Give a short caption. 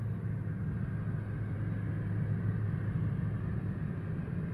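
Jet engines of a Boeing 747-400 (General Electric CF6 turbofans) running loud as the jumbo rolls out on the runway after touchdown.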